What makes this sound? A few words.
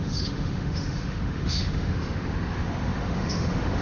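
bird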